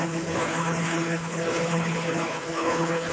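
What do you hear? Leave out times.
Bosch random orbital sander running steadily on a plywood board: a constant motor hum over a wide hiss of sanding.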